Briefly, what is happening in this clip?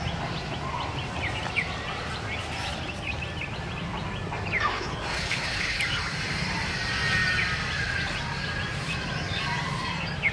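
Outdoor ambience with many short bird chirps and calls scattered throughout, over a steady low hum.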